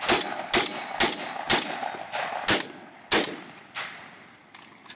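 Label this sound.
shotgun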